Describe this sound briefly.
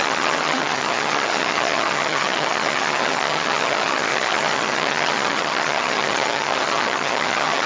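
Fast mountain stream rushing steadily over rocks and small cascades, a constant even wash of water noise.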